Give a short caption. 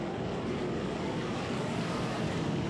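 Sukhoi Flanker-type twin-engine jet fighter flying a display.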